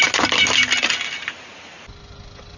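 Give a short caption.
A car tyre rolling over and crushing brittle plastic objects.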